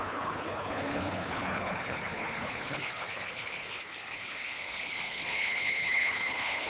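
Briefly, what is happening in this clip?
A jet kart's jet engine running hard on a drag-strip run.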